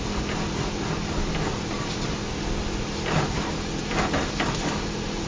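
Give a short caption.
Scrambled eggs cooking in a large skillet while a silicone spatula stirs and scrapes them around the pan, with occasional sharp taps of the spatula on the pan. A steady low hum runs underneath.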